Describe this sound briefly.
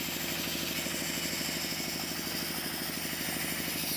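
Sawmill saw bench running steadily while a mahogany branch log is fed lengthwise through the blade.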